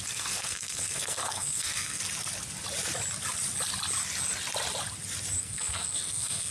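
Shallow muddy water sloshing and splashing in small irregular bursts as hands and feet grope through a rice-field puddle for fish.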